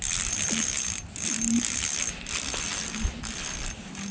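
Fishing reel drag clicking as a hooked fish pulls line off the spool, in about five runs of roughly a second each with short pauses, the last ones shorter.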